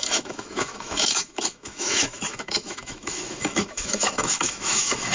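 Corrugated cardboard box being handled and opened: scraping and rustling of the cardboard, with a run of short crackles and taps, busier toward the end.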